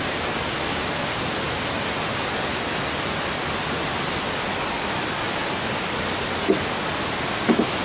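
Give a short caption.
Steady hiss on an outdoor nest camera's microphone.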